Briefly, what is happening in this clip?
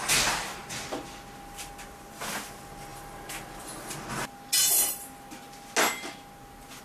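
Kitchen clatter: dishes and utensils being handled.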